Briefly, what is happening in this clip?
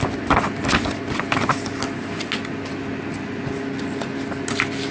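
Hands handling a plastic Blu-ray case and its paper leaflet: scattered, irregular clicks, taps and rustles, with a faint steady hum underneath.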